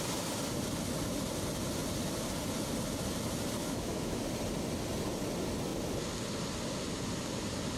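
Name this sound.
rushing water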